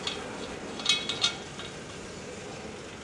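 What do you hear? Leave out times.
A few sharp metallic clicks and clinks as a regulator is fitted onto an LPG gas cylinder's valve.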